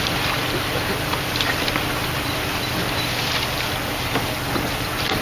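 Harbor water lapping and splashing lightly in small irregular ticks over a steady low hum, with one sharp click about five seconds in.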